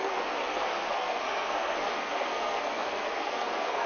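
Loud, steady rushing of a fast mountain torrent of white water pouring over a road and rocks.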